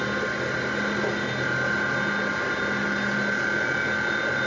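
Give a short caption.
Steady din of plastic-pipe factory machinery running: a constant high whine.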